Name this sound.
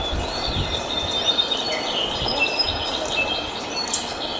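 bird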